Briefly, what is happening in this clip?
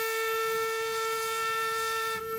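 Steam hissing from the Amemiya No. 21 narrow-gauge steam locomotive.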